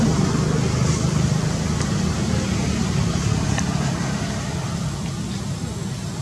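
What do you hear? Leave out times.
A steady low engine-like rumble with a background of distant voices and outdoor noise.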